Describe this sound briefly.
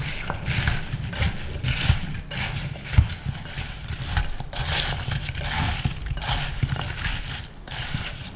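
A silicone spatula stirring sugar-coated strawberries, raspberries and blueberries in a glass bowl: a continuous, irregular run of gritty scraping and crunching of sugar crystals against the glass.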